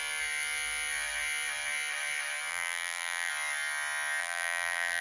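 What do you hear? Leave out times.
Electric dog grooming clipper with a fine blade, running with a steady buzz while it trims the hair at the corners of a small dog's eyes.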